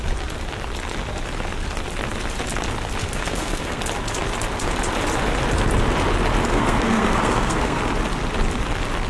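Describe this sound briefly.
Rain falling on a wet town street: a steady hiss with scattered sharp drop ticks over a low rumble.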